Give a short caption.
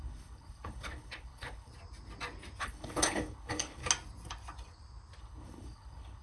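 Scattered light metallic clicks and taps of an exhaust pipe and its bolts being fitted by hand to a small engine's cylinder head.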